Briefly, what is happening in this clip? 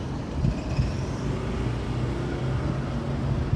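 Low rumble of a motor vehicle running nearby.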